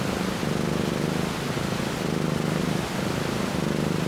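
Mother cat purring steadily as her kittens nurse, the purr swelling and fading with each breath about every one and a half seconds.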